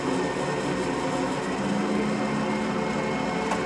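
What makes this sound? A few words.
blender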